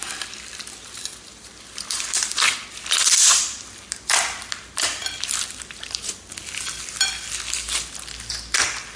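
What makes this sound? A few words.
slime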